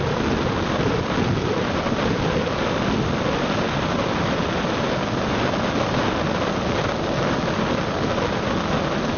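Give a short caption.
Loud, steady rush recorded by a model plane's onboard camera in flight: the Turnigy D3536 brushless outrunner motor and 8-inch propeller running under power, mixed with wind noise on the microphone.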